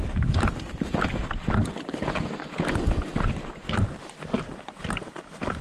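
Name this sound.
footsteps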